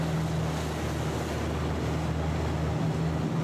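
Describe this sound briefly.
Long-tail boat's engine running steadily at cruising speed, loud and close, over the rush of water past the moving boat.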